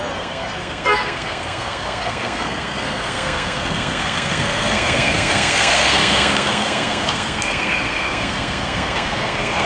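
Street traffic with cars passing, growing louder to a peak about six seconds in as a vehicle goes by close. A short car horn toot sounds about a second in.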